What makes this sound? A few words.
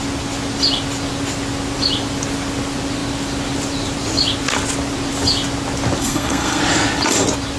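bird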